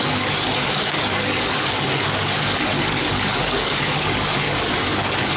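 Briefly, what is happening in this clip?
Milk and sugar boiling down into palkova in a nonstick pan: a steady, soft bubbling and fizzing.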